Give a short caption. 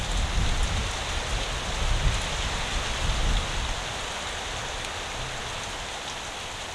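Steady rain falling.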